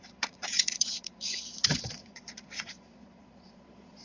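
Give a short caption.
A screwdriver backing small screws out of an Asus X54H laptop's plastic bottom case: irregular light clicks and ticks of the bit and screws on the plastic.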